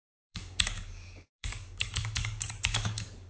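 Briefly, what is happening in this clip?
Typing on a computer keyboard: rapid runs of keystroke clicks as a word is typed into a text box, with two short pauses.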